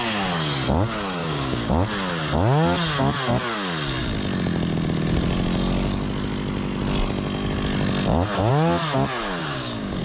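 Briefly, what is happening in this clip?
Stihl two-stroke chainsaw idling and revved in short bursts over and over, each rev rising and falling quickly back to idle, as it trims the crown of a coconut palm. The bursts come in clusters, with stretches of plain idle between them.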